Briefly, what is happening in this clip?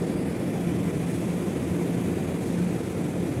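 Steady hum of running industrial machinery, a few low steady tones over an even noise.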